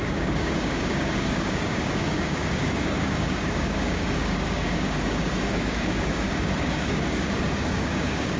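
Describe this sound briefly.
Four Wright R-1820 Cyclone nine-cylinder radial engines of a Boeing B-17G Flying Fortress droning steadily in flight, heard from inside the cockpit as a loud, low, unchanging drone.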